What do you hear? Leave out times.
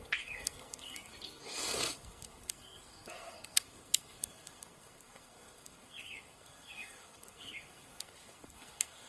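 Small birds chirping in short downward-sweeping calls, in three bursts, over the crackle of a wood fire that gives a few sharp pops.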